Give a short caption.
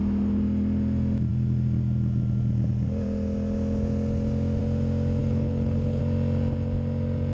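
Yamaha MT-07's parallel-twin engine through an Akrapovic titanium exhaust with the dB killer removed, running under way.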